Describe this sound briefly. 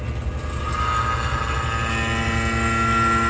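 Refrigeration vacuum pump running steadily, a motor hum with several held tones, pulling a vacuum on a bell jar.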